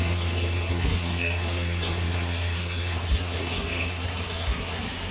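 Birds of a crowded waterbird colony calling: many short, high chirps scattered throughout, over a steady low hum.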